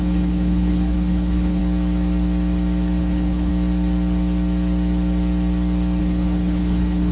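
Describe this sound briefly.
Steady low electrical mains hum with a faint hiss, unchanging throughout; the silent film has no sound of its own.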